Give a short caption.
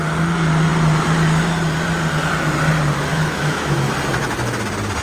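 Turbocharged International diesel pulling tractor at full throttle, dragging a weight-transfer sled.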